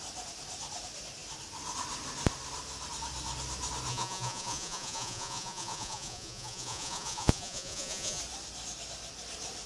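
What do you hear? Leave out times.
Manual toothbrush scrubbing teeth, a steady, rhythmic bristle-scrubbing sound.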